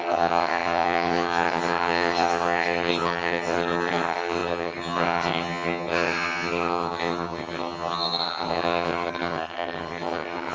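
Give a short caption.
Arena game sounds: a basketball bouncing on the hard court, with many voices from players and crowd ringing in a large hall.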